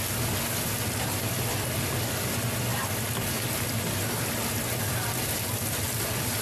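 Sautéed shrimp paste sizzling and bubbling steadily in a frying pan while it is stirred with a wooden spatula, over a steady low hum.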